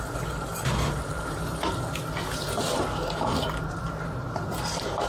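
Wooden spatula stirring thick mutton gravy in a steel pot, knocking and scraping against the pot, the sharpest knock about half a second in. A flour-and-water slurry is being mixed in to thicken the gravy.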